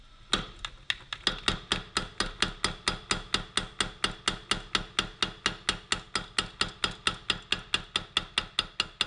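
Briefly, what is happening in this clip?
Power hammer striking a red-hot knife blade held on its dies.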